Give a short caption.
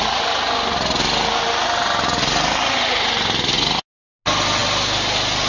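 Portable generator's small engine running steadily.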